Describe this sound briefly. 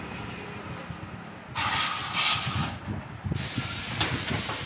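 Compressed-air blow gun hissing in repeated blasts, blowing dirt out of motorcycle carburetor parts.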